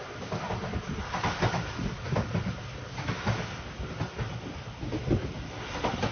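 Pakistan Railways passenger train running at speed, heard from inside the coach: a steady rumble of wheels on the rails broken by frequent, irregular clacks and knocks.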